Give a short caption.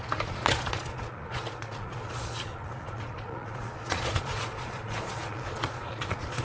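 Paper rustling and crinkling in several short bursts as a crinkled kraft-paper pouch is opened and the paper sheets inside it are handled, over a steady low hum.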